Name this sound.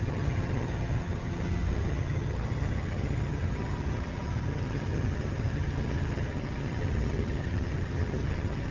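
engine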